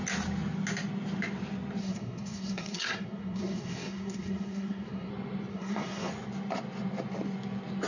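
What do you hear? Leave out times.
A few sharp wooden knocks and taps as a small plywood piece is handled and set down on the CNC table.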